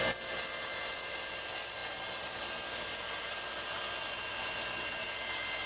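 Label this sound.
table saw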